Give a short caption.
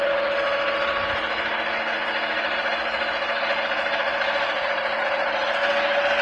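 Electric noodle machine's motor running steadily with a constant hum while a dough sheet is pressed through its flattening rollers.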